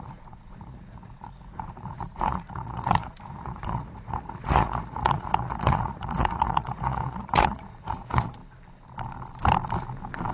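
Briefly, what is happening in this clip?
Bicycle clattering and rattling over a rough off-road forest trail: many irregular sharp knocks from the frame and parts jolting over bumps.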